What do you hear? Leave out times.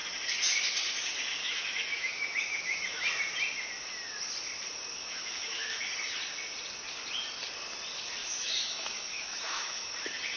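Forest ambience of birds chirping and calling in the trees, with two rapid buzzing trills.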